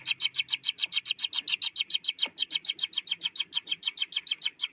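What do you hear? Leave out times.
Kingfisher nestlings calling for food.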